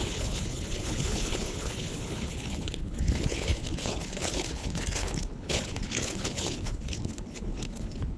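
Two cats eating from a shared plate of canned wet food and dry kibble: wet chewing and a run of short crunching clicks, getting busier about halfway through, over a low steady rumble.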